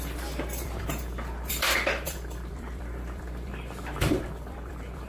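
Kitchenware clatter: a quick cluster of clinks about two seconds in and a single sharp knock a little after four seconds, over a faint steady hum and light crackle from the sauce simmering in the pan.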